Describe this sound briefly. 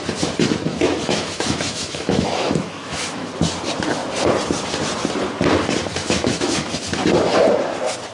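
Slim wooden rolling pin rolling and knocking on a floured wooden board as dough rounds are rolled out into wrappers: a quick run of light wooden clacks and taps.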